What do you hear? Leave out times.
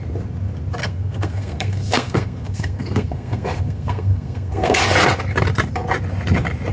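Cardboard box and plastic packaging of a die-cast model car being handled and opened: scattered clicks and crinkles.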